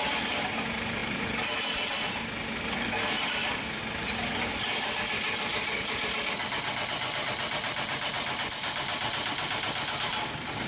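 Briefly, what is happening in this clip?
Liugong hydraulic excavator's diesel engine running as it works a demolition rubble pile, with short bursts of scraping and crunching debris.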